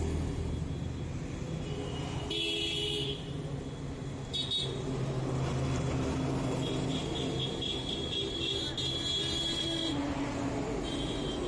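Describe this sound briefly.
Street traffic: a steady rumble of vehicle engines.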